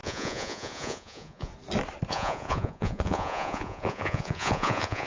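Plastic shrink wrap and cardboard crinkling and rustling under hands as a trading-card box is opened and its packs handled, with irregular small clicks and knocks.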